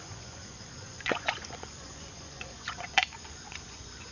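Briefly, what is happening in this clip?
Hands splashing and sloshing in a shallow stream while picking up freshwater snails, in several short bursts, over the steady rush of the running water. A few sharp clicks and knocks stand out.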